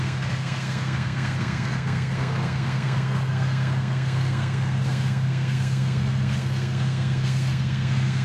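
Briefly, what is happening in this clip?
Mid-train helper diesel locomotives (Montana Rail Link SD70ACe units) pushing a loaded coal train up the grade.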